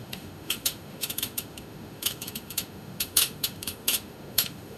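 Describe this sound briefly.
Snap-off utility knife cutting and scraping the sheath of a power cord.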